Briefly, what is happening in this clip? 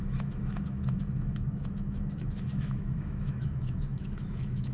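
Grooming shears snipping a dog's fur in quick runs of small clicks over a steady low hum.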